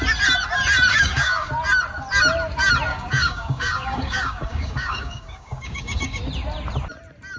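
Two red-naped ibises (Indian black ibises) squawking: a rapid run of loud, harsh calls, several a second, which grows fainter toward the end.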